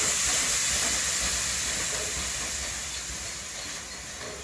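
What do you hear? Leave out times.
DB class 23 steam locomotive hissing steam from its cylinder drain cocks as it moves off, the hiss and rumble fading steadily as it draws away. Scattered sharp clicks of the wheels over the rail joints run through the fading sound.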